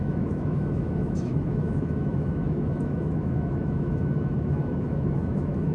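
Steady engine and airflow rumble of a Boeing 737-800 heard from inside the passenger cabin, with a faint constant whine above it.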